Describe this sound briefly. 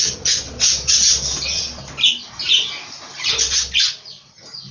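Budgerigars chattering in a cage: a fast, continuous stream of high chirps, warbles and squawks.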